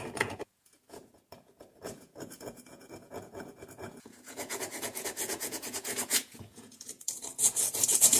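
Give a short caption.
Rust being rubbed and scraped off the cast-iron parts of an old hand drill by hand, in runs of quick strokes with pauses between them.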